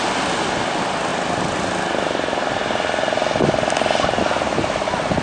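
A fishing boat's outboard motor running steadily, its fast-pulsing note growing stronger about one and a half seconds in, over the wash of breaking surf.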